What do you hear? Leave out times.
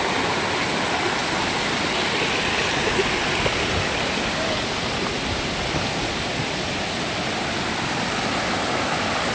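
Shallow stream running over rocks in small cascades.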